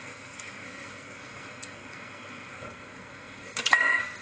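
Steady watery hiss from the pot of crab curry on the stove. Near the end a steel vessel or utensil clanks against the pot twice, with a short metallic ring.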